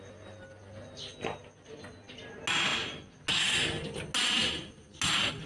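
Four hard hammer blows on a steel tire tool, about one a second, each with a short metallic ring, driving the tool in to work the bead of a ten-wheeler truck tire off its rim by hand. A few lighter knocks come before them.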